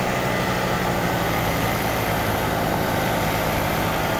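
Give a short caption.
Paramotor engine and propeller running steadily in cruising flight, at an even, unchanging pitch.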